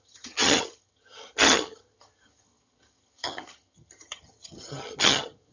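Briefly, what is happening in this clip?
A person's short, hard puffs of breath, about six of them at uneven intervals.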